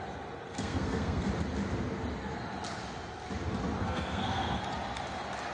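Volleyball rally in a sports hall over steady crowd noise: a sharp ball strike about half a second in, another about two and a half seconds in, then a short blast of the referee's whistle ending the point, about four seconds in.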